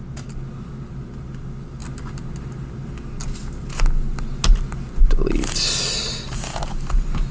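Computer keyboard and mouse clicks, scattered and irregular, with a few heavier thumps a little past the middle, the loudest about two-thirds through, then a brief hiss. A steady low hum runs underneath.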